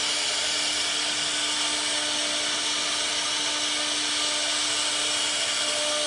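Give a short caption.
CNC router spindle cutting grooves into a solid wood door panel: a steady high whine over the hiss of the bit chewing through the wood.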